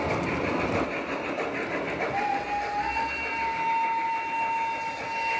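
Large-scale model train running along the track, with a steady whine that steps up and down between two pitches a few times over the rolling noise of the wheels.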